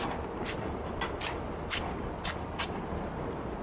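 Bottom air-vent damper of a small Weber Smokey Mountain smoker being worked open by hand: a string of about nine sharp, irregular metal clicks and scrapes.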